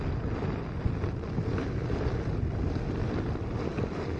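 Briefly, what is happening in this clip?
Torrential rain and gusting wind beating on a tent, heard from inside, with the tent fabric shaking and flapping. A dense, steady rush of noise with no break.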